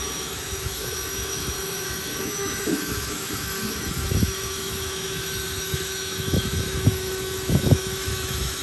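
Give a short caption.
Cordless drill spinning a wire wheel brush against rusty diamond-plate steel, scouring off loose flaking rust. A steady motor whine.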